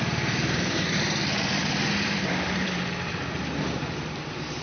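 A small engine running steadily with a fast, even low pulse, a little louder in the first couple of seconds and easing slightly near the end.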